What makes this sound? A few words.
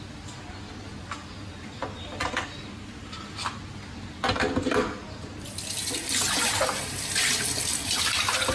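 faucet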